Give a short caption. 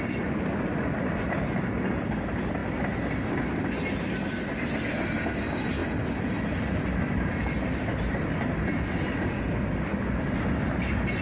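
Freight train's covered hopper cars rolling past close by: a loud, steady rumble of steel wheels on rail.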